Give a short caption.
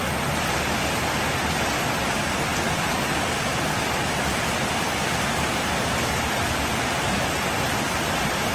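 Heavy rain falling steadily on a wet street, an even unbroken hiss.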